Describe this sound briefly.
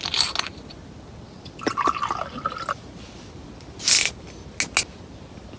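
A drink poured from a glass bottle into a drinking glass.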